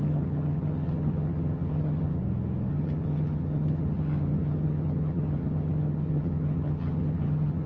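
A steady, even low hum, like an engine or machinery running, over faint background noise.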